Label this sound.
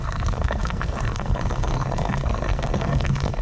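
pouring liquid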